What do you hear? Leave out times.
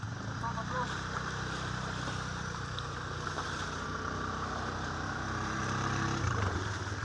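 IRBIS 200 quad bike's single-cylinder engine running under load as it is driven and pushed out of deep mud.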